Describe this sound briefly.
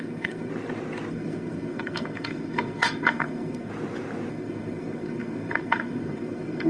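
Scattered light clicks and taps.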